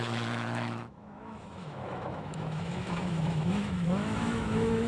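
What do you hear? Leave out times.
Rally cars driven hard on a gravel stage. Their engines rev high and drop back at each gear change as the cars approach and pass. The sound changes abruptly several times, from one car to the next.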